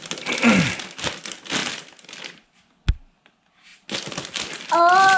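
Packaging crinkling and rustling as the electric skateboard is handled in its box, with one sharp knock a little past halfway. A young child's drawn-out voice comes in near the end.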